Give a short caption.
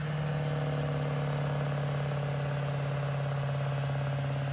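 2006 Ford 6.0 Power Stroke V8 turbodiesel running hard under load on a chassis dyno, its pitch climbing slowly and steadily through a long pull.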